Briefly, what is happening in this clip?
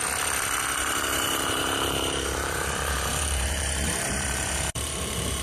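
VARSK VAR-910 20V cordless pressure washer running, its battery-driven pump buzzing steadily under the hiss of the water jet striking a car's wheel and tyre.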